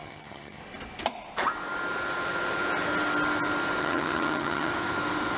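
A few light clicks; then, under one and a half seconds in, a Deckel FP 42 NC universal tool milling machine's drive cuts in with a knock. It runs on steadily with an even whine over a low hum.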